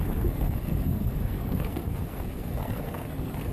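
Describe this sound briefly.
Wind buffeting the microphone and low rumble from a pedal car rolling at speed over tarmac, recorded onboard; the rush eases off gradually.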